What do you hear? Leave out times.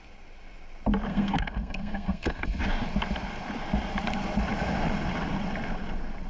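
Choppy surf washing and splashing against a sea kayak's hull while it is surfed in to the beach.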